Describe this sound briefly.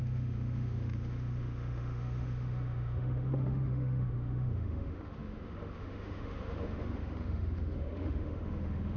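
Motorcycle engine running on the move, its pitch stepping up and down as it changes speed.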